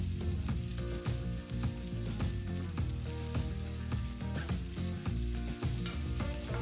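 Sliced sausage, red onion and garlic sizzling as they fry in oil in a pan, with a wooden spatula stirring through them near the end.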